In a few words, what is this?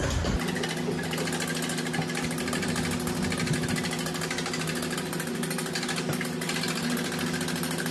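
egg beating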